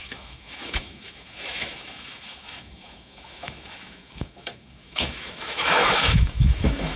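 Squash vine leaves rustling and handling noise as hands push into the foliage, with faint scattered clicks and one sharp click about five seconds in; the rustling with low thumps grows louder near the end.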